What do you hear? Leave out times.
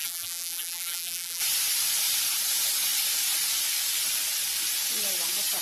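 Broccoli florets sizzling loudly in a hot buttered nonstick pan as they are tipped in and turned with a spatula.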